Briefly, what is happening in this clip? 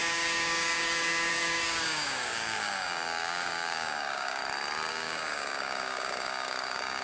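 Model-aircraft two-stroke glow engine of .40 to .46 size, turning an 11x6 propeller on a test stand at a steady high pitch near 10,300 RPM, its peak on this prop.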